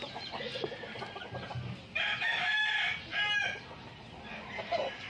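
A rooster crowing once about one and a half seconds in: one drawn-out call with a short break before its last part. A single light tap comes just before it.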